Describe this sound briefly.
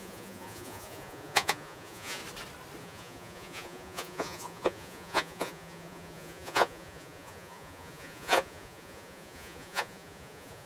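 Scattered sharp taps and knocks, about nine of them at uneven intervals, from a plastic bowl and bucket being handled.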